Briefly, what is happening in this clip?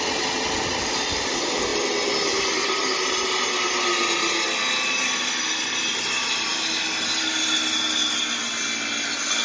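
Stanley circular saw ripping a sheet of film-faced plywood along a clamped straightedge: steady motor whine and blade cutting noise.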